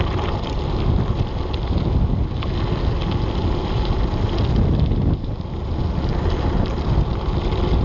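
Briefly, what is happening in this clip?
Wind rushing over the microphone of a camera riding on a mountain bike at downhill speed, mixed with the tyres rumbling over a gravel dirt road. The noise is steady and loud, with a few small ticks of gravel or rattling bike parts.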